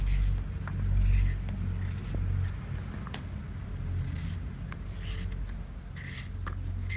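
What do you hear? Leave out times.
A kitchen knife slicing through raw potatoes, cutting them into sticks for French fries.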